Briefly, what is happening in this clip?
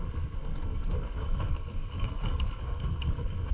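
Mountain bike rolling over wet pavement: steady tyre and road noise with frequent rattles and clicks from the bike.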